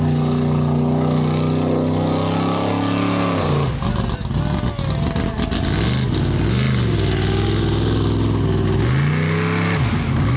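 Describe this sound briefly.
Formula offroad buggy's engine running hard at high, fairly steady revs while ploughing through water.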